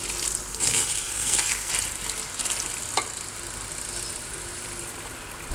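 Diced potatoes and grated eggplant sizzling as they are stir-fried in masala in a steel pan, a wooden spoon scraping through the mixture in a few strokes. A soft thump comes near the end.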